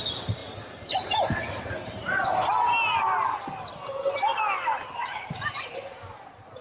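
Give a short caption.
Basketball bouncing on a hardwood gym floor, with players and spectators calling out over it.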